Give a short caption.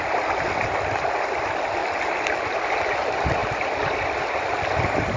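Shallow river running over rocks: a faint, steady rush of water.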